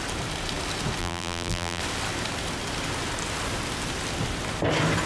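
Sheet-metal seesaw ramp tipping under a Jeep and slamming down with one loud metallic bang near the end, ringing briefly. A steady hiss of background noise runs underneath.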